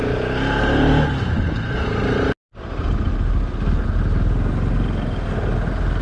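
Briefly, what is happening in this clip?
Motorcycle engine running while the bike is ridden, with wind rumbling on the camera's microphone; the engine note rises and falls with the throttle.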